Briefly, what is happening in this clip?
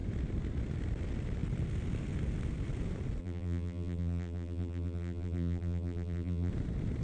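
Steady wind rush on a riding action camera's microphone over the running engine of a Honda NC700X motorcycle (a parallel twin) at road speed: a continuous, even, low roar.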